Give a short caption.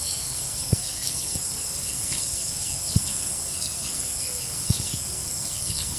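Steady high-pitched drone of insects.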